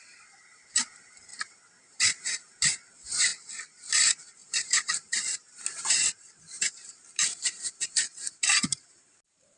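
A long digging rod stabbing and scraping into dry, crumbly soil in quick, irregular strokes, a few a second, stopping shortly before the end.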